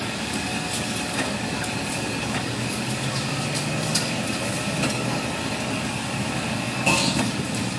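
Kato SR250SP rough-terrain crane's diesel engine running steadily, with a few sharp metallic clinks now and then.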